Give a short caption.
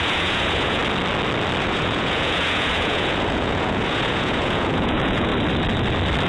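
Onboard-camera sound of a model aircraft's OS FS 120 Surpass III pumped four-stroke glow engine running in flight, heard as a loud, steady, distorted noise mixed with propeller wash and wind on the microphone.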